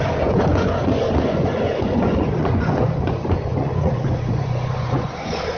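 Motorcycle engine running at a steady cruise with wind noise on the microphone. Passing traffic mixes in.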